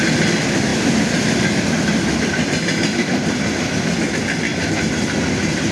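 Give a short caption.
Freight train wagons (tank cars, open wagons and hopper cars) rolling past at close range, a steady loud rumble and clatter of wheels on the rails with a thin high ringing tone running through it.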